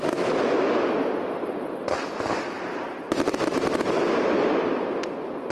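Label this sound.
fireworks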